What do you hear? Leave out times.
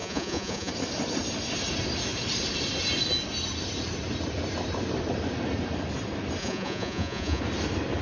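Freight cars (tank cars, a boxcar and covered hoppers) rolling steadily through a grade crossing: wheels rumbling and clicking over the rails, with high-pitched squealing at times.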